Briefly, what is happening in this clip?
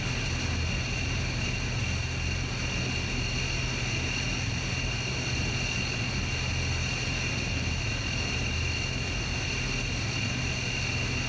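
Mi-28 attack helicopter in flight, heard from a camera mounted on its fuselage: the steady noise of its rotors and twin turboshaft engines, a low drone with a high whine over it, unchanging throughout.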